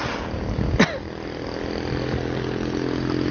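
A vehicle engine running at a steady pitch, growing louder from about one and a half seconds in, with a sharp click about half a second in.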